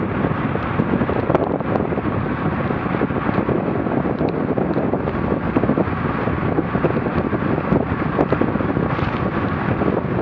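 Wind rushing and buffeting over the microphone of a camera riding on a moving bicycle at about 30 km/h: a steady, loud, fluttering noise.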